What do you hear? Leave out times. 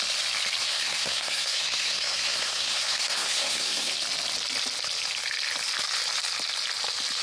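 Hilsa fish heads sizzling steadily as they fry in hot mustard oil in a metal wok. A metal spatula scrapes and clicks against the pan as they are turned.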